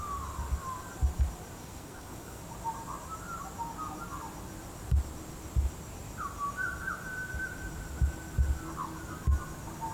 Soundscapes > Nature
Birdsong (train passes @ 2:45)
There are a few banging noises on the mic during the first minute, the rest is uninterrupted. Train passes around 2.45. Long and clear Kookaburra calls at 5.35. Recorded in a suburban backyard in Brisbane, south east Queensland, Australia.
birds, birdsong, brisbane, field-recording, nature, suburban